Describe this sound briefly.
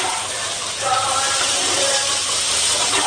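Ridge gourd strips with poppy seeds frying in mustard oil in a non-stick pan, sizzling steadily while a wooden spatula stirs them, with a few light strokes of the spatula.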